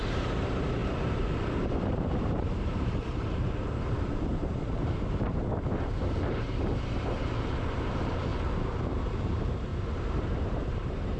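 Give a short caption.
Motorcycle riding along at steady speed: the engine running under heavy wind noise on the camera's microphone.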